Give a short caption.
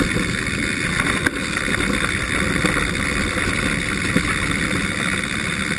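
Mountain bike rolling fast down a dirt trail: a steady rush of wind on the microphone mixed with tyre and bike rattle noise.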